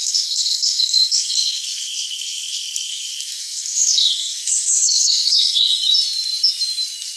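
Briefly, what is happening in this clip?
Songbirds chirping and twittering in thin, high-pitched calls, with a few quick down-slurred notes.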